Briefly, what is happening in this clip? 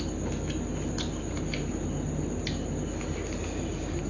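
Crickets trilling steadily in a continuous high-pitched drone, with scattered faint clicks and taps now and then.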